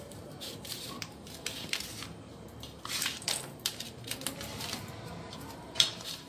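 Metal knife scraping and clicking against a steel plate as a sheet of cooled, hardened caramel nut brittle is pried loose, with irregular small clicks and one sharper click near the end.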